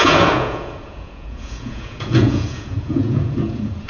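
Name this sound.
chamber ensemble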